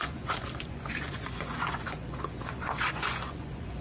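Packaging and small accessories being handled by hand: irregular crinkles of plastic bags, scrapes and small clicks and taps. The sharpest taps come just after the start and about three seconds in.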